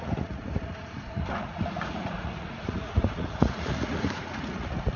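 Heavy dump truck tipping a load of rock and gravel from its raised bed. Its diesel engine runs under the tipping while stones clatter and knock as they slide out onto the pile.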